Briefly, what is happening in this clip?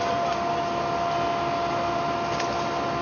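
A steady mechanical hum with a constant pitched whine, and a few faint clicks.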